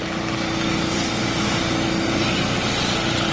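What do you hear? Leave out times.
Small gasoline engine running steadily at a constant pitch, with an even rushing noise from a prospecting vacuum whose hose is sucking concentrate out of a drywasher's riffle tray.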